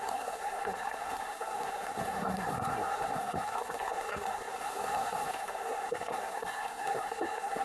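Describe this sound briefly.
Underwater ambience.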